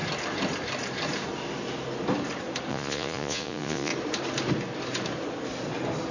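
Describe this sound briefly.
Hightex 204-370SP heavy-duty post bed sewing machine with triple feed, running steadily and stitching through thick leather with heavy thread: a rhythmic run of needle strokes with many sharp clicks.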